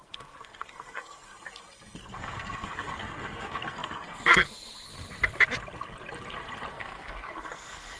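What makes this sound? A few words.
scuba bubbles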